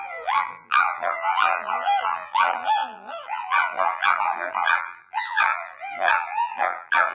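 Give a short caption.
A group of miniature dachshunds howling together: several high, wavering howls overlap, broken by short yips.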